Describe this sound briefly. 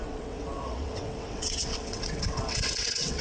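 A small paper sachet crinkling and rustling in the hand as powder is shaken out of it into a glass blender jar. Irregular clicks come with it, and two dull knocks.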